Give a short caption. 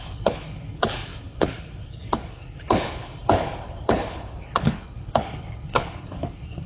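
Wood being chopped with a hand-held blade.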